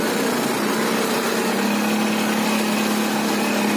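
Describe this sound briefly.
Small four-wheel-drive ATV engine running steadily as it drives, with a constant rushing noise over it.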